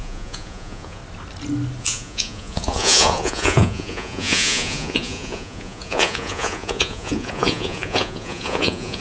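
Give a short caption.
Close-miked eating sounds: a man chewing meat with his mouth, with wet smacks and short clicks at irregular moments, and food torn by hand.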